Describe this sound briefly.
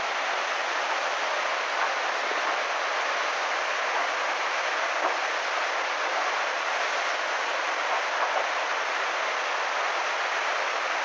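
Muddy flash floodwater rushing in a torrent: a steady, unbroken noise that neither builds nor fades.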